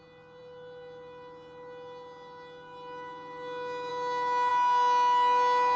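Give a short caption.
Federal Signal Thunderbolt 1000 outdoor warning siren sounding a steady tone during a test.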